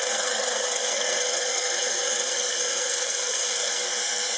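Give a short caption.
Abrasive cut-off disc of a homemade steel chop saw grinding through square steel tube: a steady, loud, hissing grind with the saw's motor running under it.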